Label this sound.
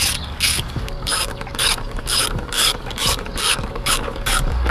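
ratchet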